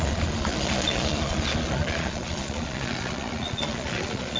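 Mitsubishi Fuso Canter light truck's diesel engine running with a steady, rapid low throb as the truck creeps over a rutted dirt road. A sharp click sounds about half a second in, and another comes near the end.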